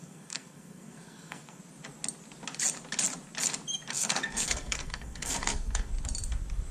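Hand ratchet clicking in quick runs as it works a stubborn shifter-peg bolt loose on a motorcycle. The clicking starts about two seconds in.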